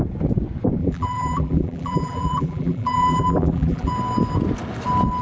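Reversing beeper of a Goupil G3 electric utility vehicle: a high beep about once a second, each beep about half a second long, starting a little over half a second in, over wind noise on the microphone.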